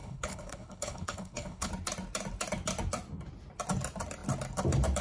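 Wire whisk beating a soft butter mixture by hand in a glass bowl, the tines clicking against the glass several times a second. The beating eases off a little past halfway, then picks up again, faster and louder.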